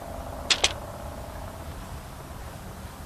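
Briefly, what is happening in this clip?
A putter striking a golf ball on a short putt.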